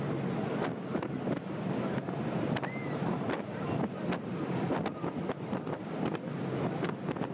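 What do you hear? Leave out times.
Speedboat running at high speed: a steady loud engine drone mixed with the rush of water off the hull, and wind buffeting the microphone throughout.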